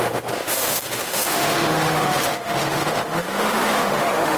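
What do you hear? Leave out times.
Polaris RZR 900 side-by-side's twin-cylinder engine running under way on desert dirt.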